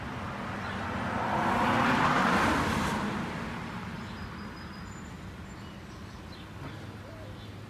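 A 1.5-ton Mitsubishi Electric ductless mini split outdoor unit runs with a steady low hum from its fan and compressor. A vehicle passes on a wet road, swelling to its loudest about two seconds in and then fading away.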